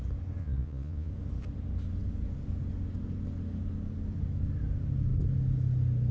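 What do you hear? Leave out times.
Cat purring steadily and loudly close to the microphone while being stroked: a contented purr.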